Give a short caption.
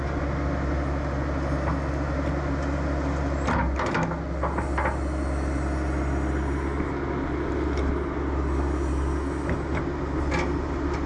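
Excavator engine running steadily while its bucket scrapes and knocks through dirt, with a few sharp clanks.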